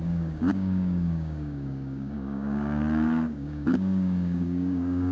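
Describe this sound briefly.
2017 BMW R1200 GS Rallye's liquid-cooled boxer twin on its stock exhaust, heard from onboard.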